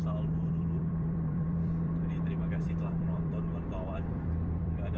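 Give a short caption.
Car cabin at highway cruising speed: a steady, loud low hum of engine and tyre road noise that holds constant, with faint talking over it.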